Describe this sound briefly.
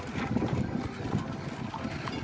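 A horse's hooves clip-clopping on the road as a horse and buggy crosses the tracks, over wind on the microphone.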